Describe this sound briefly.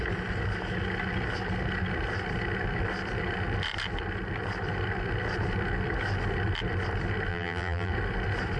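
Steady rumble of wind and road noise picked up by a bicycle-mounted action camera while riding, with scattered clicks and knocks from jolts over the road surface.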